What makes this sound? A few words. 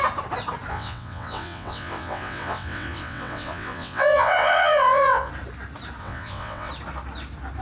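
rooster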